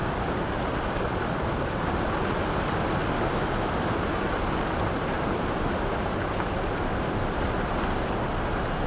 Arset Ben Chebi, Marrakesch, Marokko - wind in palm trees
Marrakesh, garden Riad Denise Masson, wind in palm trees at night.
(Sony PCM D50)